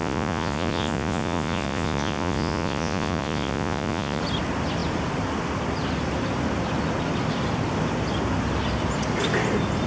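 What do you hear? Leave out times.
Outdoor natural ambience.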